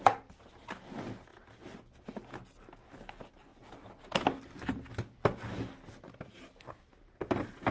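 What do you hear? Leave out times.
A cardboard box being handled and turned over by hand: a scattered run of taps, knocks, scrapes and rustles of fingers and palms on the cardboard, with several sharper, louder knocks.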